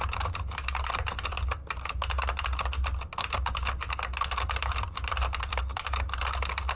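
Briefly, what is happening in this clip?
Fast, continuous typing on a Unicomp Model M buckling-spring keyboard whose central keys are floss- and bandaid-modded, giving a clacky sound rather than a metallic spring ping.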